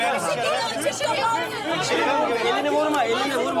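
Several people talking over each other in agitated, overlapping chatter.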